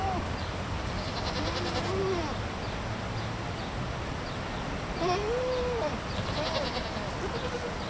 Lukezi, Grobnik, goats and lambs
Goats and lambs, river in background..
6 June 2010, ~19:00